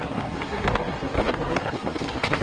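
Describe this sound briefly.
An Indian express train running at speed, heard from an open door or window: the steady rumble and rush of the wheels on the track, with wind on the microphone.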